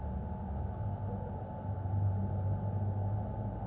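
Low, steady rumble of street traffic, with no distinct events.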